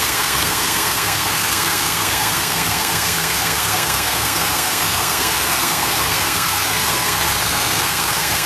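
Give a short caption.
Shower head spraying into a jetted bathtub, filling the bath. Water falls steadily onto the tub floor with an even hiss and no change throughout.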